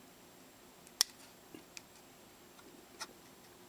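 Utility knife tip picking at the small adhesive-backed screw cover on a laptop's plastic screen bezel: about four sharp ticks of the blade against the plastic, the loudest about a second in.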